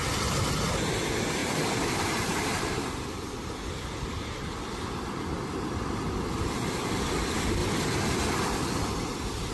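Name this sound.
surf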